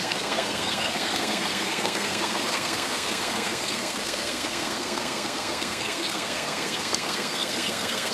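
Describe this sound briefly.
Shallow rocky stream running steadily over stones, a continuous rushing and trickling of water, with short high bird chirps a few times.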